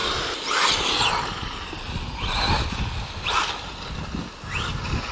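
Brushless motor of a WLtoys 12428 RC car whining up in pitch in short throttle bursts, about four times, over a low rumble.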